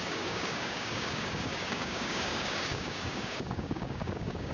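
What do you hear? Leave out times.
Wind buffeting the microphone over water rushing and splashing past the hull of a trimaran sailing at speed.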